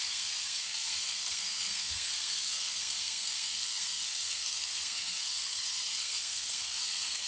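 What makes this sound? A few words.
running water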